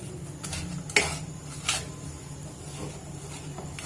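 Wooden spatula stirring and pressing crumbled khoya in a nonstick frying pan as it roasts, with a few short scrapes and taps of the spatula on the pan, over a low steady hum.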